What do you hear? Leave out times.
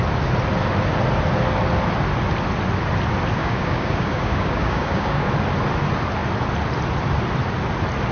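Small river flowing, a steady rush of turbulent water over its bed.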